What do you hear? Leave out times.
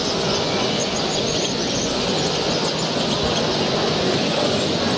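Many caged birds chirping at once over a steady, loud din of background noise.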